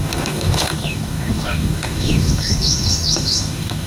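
Wild birds calling from the shore: a few short falling whistles, then a fast run of about eight high chirps in the middle, with some sharp short calls at the start and near the end. A steady low rumble runs underneath.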